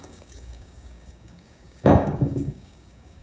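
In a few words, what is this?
power driver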